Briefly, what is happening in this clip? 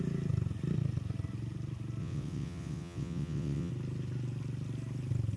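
Water flowing steadily along a lined rice-field irrigation channel, an even rushing trickle.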